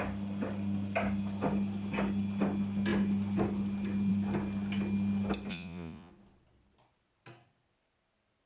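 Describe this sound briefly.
Daewoo DWD-FT1013 front-loading washing machine tumbling a wet load in its wash cycle. A steady motor hum runs under irregular thuds of wet laundry dropping in the drum.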